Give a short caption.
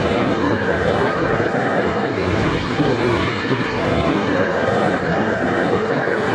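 Passenger train horn sounding two long blasts.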